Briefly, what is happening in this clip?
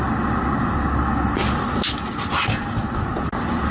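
Kitchen handling sounds: scattered clicks and knocks as a plastic tray of minced meat is handled and the meat goes into a stainless steel mixing bowl.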